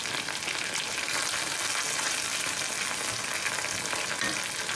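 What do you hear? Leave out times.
Battered vegetable tempura, slices of eggplant among them, sizzling steadily as it fries in hot oil in a small pan. The sizzle is a little stronger early and eases slowly, with a few light clicks of chopsticks moving the pieces.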